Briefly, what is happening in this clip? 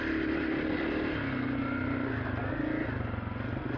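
2023 Honda CRF250F's single-cylinder four-stroke engine running while the bike is ridden, its revs rising and falling with the throttle and gear changes.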